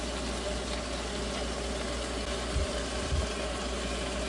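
Chopped vegetables sizzling in a frying pan as they stir-fry: a steady, even hiss.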